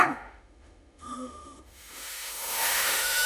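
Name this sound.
pug; helium tank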